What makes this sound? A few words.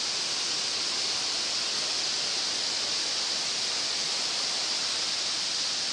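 waterfall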